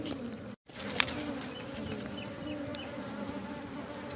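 Honeybees from a wild hive in a palm-trunk hollow buzzing close by: a steady hum that wavers a little in pitch. The sound drops out briefly about half a second in.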